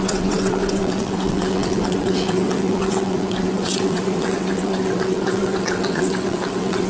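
A cat licking and chewing food from a spoon: faint, scattered wet clicks over a steady low hum.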